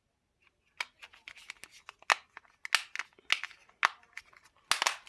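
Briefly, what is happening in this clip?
Plastic housing of a Samsung B310E keypad phone being snapped back together.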